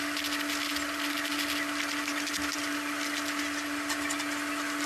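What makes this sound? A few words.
twisty puzzle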